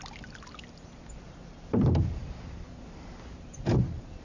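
Two knocks against the fishing kayak as the angler moves about: a loud one about two seconds in, then a lighter one about two seconds later, after a sharp click at the start.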